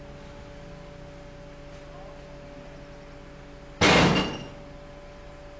Dekerta, Kraków, Poland - (814 XY) Glass garbage service
Stereo recording of a service collecting glass garbage.
Recorded with Rode NT4 on Sound Devices Mix-Pre6 II.